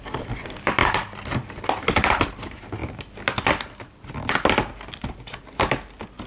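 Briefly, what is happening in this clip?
Cardboard door of an advent calendar being pried and torn open and handled, giving irregular crinkling and tearing crackles.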